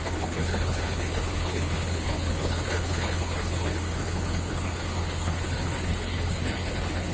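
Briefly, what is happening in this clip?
Harvest machinery engine running steadily: a deep, even drone with a constant rushing noise over it.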